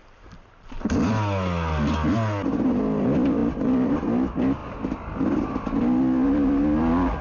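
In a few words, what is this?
dirt bike engine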